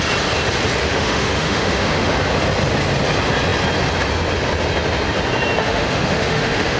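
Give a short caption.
Freight cars of a long mixed freight train (tank cars, gondolas, coil cars) rolling past close by at speed: a steady, loud rumble and clatter of steel wheels on the rails.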